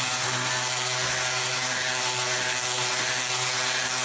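Random orbital sander with 60-grit paper running steadily against the cooking surface of a cast iron skillet: a constant motor hum under a dense, gritty hiss of abrasive on iron.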